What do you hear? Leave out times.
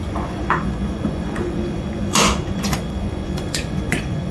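A metal fork tapping and cracking eggshells open over a plastic mug: scattered light clicks and cracks.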